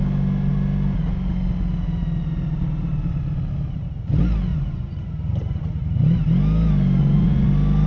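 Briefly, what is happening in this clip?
Honda VF1000R's V4 engine under way.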